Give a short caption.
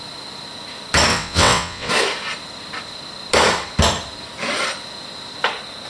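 Kitchenware being knocked and set down.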